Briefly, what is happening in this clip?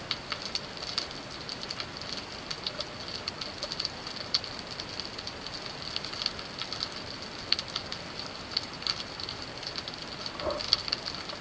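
Underwater crackle of a rocky seabed: dense, irregular small clicks and snaps over a steady high hiss, the kind of crackling typical of snapping shrimp on a reef.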